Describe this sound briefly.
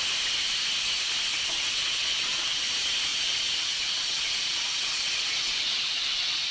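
Whole fish frying in hot oil in a wok: a loud, steady sizzle that swells as the fish goes into the pan and eases slightly as it goes on.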